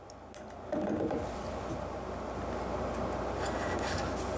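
Handling sounds of a Canon 60D DSLR body being fitted onto a telescope's camera adapter: a small click about half a second in, then steady rubbing and scraping as the camera is worked into place.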